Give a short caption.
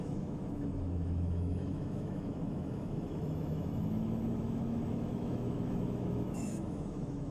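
Ural NEXT truck crane driving over a rutted dirt road, heard from inside the cab: a steady diesel engine drone with a heavy low rumble and cab rattle.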